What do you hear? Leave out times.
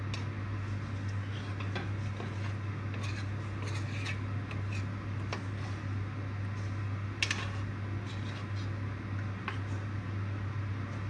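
A metal spoon stirring creamy stew in a cooking pot, scraping and clinking against the pot.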